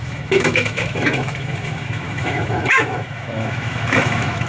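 Puppies jostling at a shared food bowl, giving a few short yelps and whines; the loudest is a brief high yelp about three seconds in.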